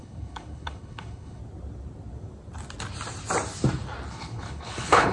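Pages of a large hardcover picture book being handled and turned: faint paper rustling with a few light clicks, a little louder near the end.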